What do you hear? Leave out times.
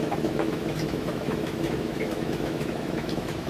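Two Hexbug Nano vibrating micro-robots buzzing steadily, their vibration motors running and their small legs skittering over a wooden board, with a few brief clicks and scratchy bursts from time to time as they knock against the Lego Duplo bricks.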